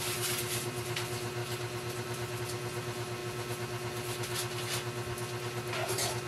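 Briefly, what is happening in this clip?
A steady low electrical hum runs throughout, with scattered clicks and taps of laptop parts and tools being handled.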